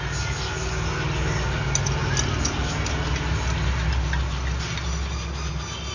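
Small metal screw being threaded by hand into the metal base plate of a camera stand, giving a few faint clicks over a steady low hum.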